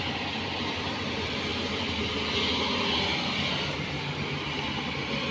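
Diesel engine of a Kobelco hydraulic excavator running steadily.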